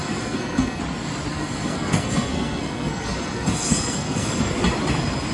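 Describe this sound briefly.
A 415 series electric multiple unit runs past at arrival speed, its wheels clicking in a steady rhythm over the rail joints with brief high wheel squeals.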